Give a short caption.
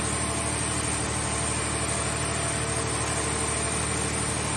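Steady drone of a scrap car shell baler's power unit running as its grab crane handles a car body.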